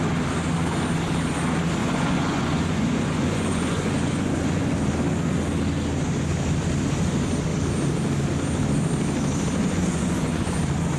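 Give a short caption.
Sikorsky S-92 helicopter hovering low as it comes in to land: the steady sound of its four-blade main rotor and twin turboshaft engines, with a thin high turbine whine.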